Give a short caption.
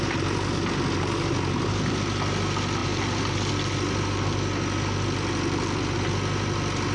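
JCB 3DX backhoe loader's diesel engine running steadily while the backhoe digs, with occasional knocks.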